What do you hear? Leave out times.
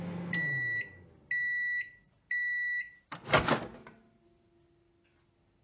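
Microwave oven running with a steady hum that winds down.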